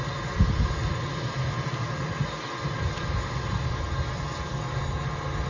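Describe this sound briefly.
Gas furnace running with its blower motor humming steadily.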